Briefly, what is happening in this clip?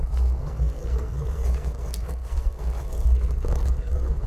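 Hand rubbing the foam windscreen of a microphone up close: a steady low rumble.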